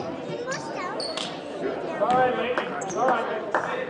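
Basketball being dribbled on a hardwood gym floor, with shouting voices around it and the echo of a large gym.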